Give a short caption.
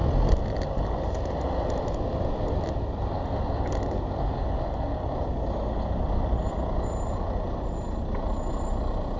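Road traffic close by: car and bus engines running in a queue, a steady rumble with a few sharp clicks.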